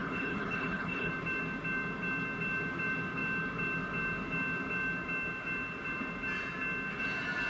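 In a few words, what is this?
train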